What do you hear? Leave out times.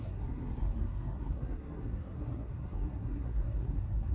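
Steady low rumble of a car's engine and tyres heard from inside the cabin while driving along an open road.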